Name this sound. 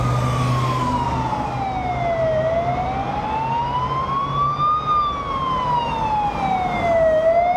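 siren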